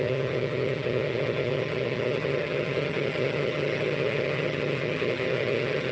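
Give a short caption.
A roughly century-old Westinghouse electric table fan, freshly rewired and oiled, running steadily: a constant motor hum under the even whir of the spinning blades.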